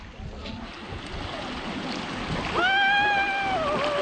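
Water rushing and splashing around a bamboo raft running through shallow rapids, growing louder after about a second. From near the three-second mark, a rider gives one long high shout that holds its pitch and then drops near the end.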